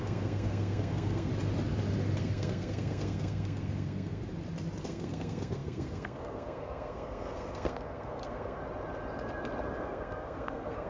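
ÖBB class 2016 (Siemens Hercules) diesel-electric locomotive and its train standing at a station platform, running at idle: a steady low hum that fades about halfway through, then steady higher-pitched whines, with scattered light clicks.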